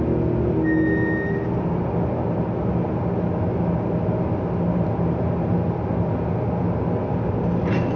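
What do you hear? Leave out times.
KONE hydraulic elevator running: a steady low hum with several pitched tones from the machinery.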